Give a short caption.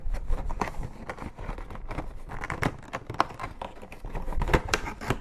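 Plastic wrapping crinkling and tearing as a boxed plastic miniatures kit is unwrapped and opened, with the cardboard box and plastic sprues rustling and clicking.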